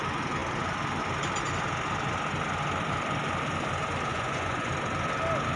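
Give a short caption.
Diesel engine of a JCB 3DX backhoe loader running steadily.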